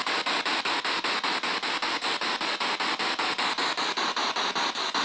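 SB7 spirit box sweeping through radio stations: a steady hiss of static chopped by regular clicks, about six a second, as it jumps from frequency to frequency.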